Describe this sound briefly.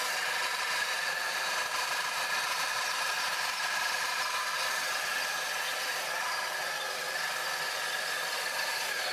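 Homemade table saw driven by a salvaged water-pump electric motor, running steadily as its circular blade rips a thin strip of wood.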